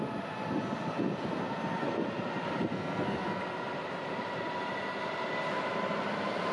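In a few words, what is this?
train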